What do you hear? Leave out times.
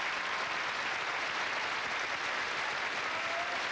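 Large ballroom audience applauding, a steady, even clapping that holds at the same level throughout.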